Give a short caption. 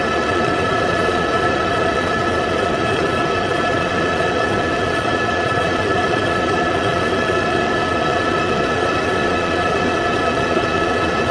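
Helicopter running steadily in flight, heard from on board: a constant whine of several steady high tones over an even rush of engine and rotor noise.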